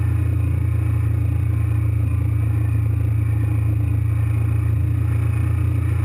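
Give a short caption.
Honda VTR1000's V-twin engine running steadily while the motorcycle cruises at around 3,500 rpm.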